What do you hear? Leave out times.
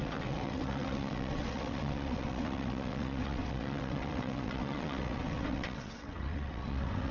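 JCB 3DX backhoe loader's diesel engine running while the machine works, its revs rising and falling several times.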